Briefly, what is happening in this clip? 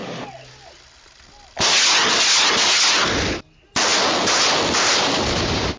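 Truck-mounted multiple rocket launcher firing: loud rushing blasts of rockets leaving the launcher.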